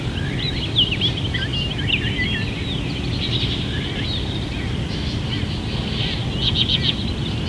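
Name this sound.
birds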